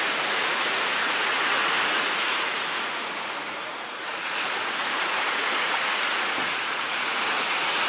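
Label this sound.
surf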